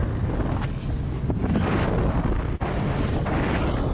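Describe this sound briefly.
Loud, steady wind buffeting the microphone aboard a Haynie 23 SuperCat bay boat running at speed, over the rush of water and the boat's motor.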